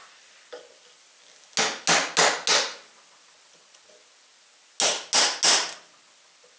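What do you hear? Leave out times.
A pointed steel pick jabbed into a drilled-out dowel hole, picking out the remnants of an old wooden dowel.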